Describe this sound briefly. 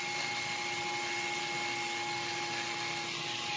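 Electric hedge trimmer running in two steady spells, each with a whine.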